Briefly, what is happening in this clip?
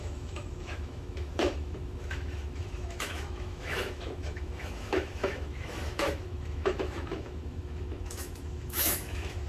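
Black flexible plastic edging strip being handled and bent by hand.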